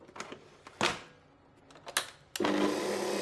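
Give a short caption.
Stand mixer being set going: a few mechanical clicks and knocks as the tilting head with its dough hook is lowered and locked.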